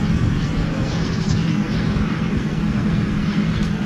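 Outdoor ambience by the water: a steady low rumble with a few faint, high bird chirps in the first second.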